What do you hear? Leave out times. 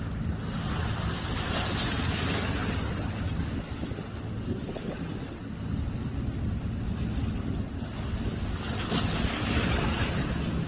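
River water splashing against a boat's hull.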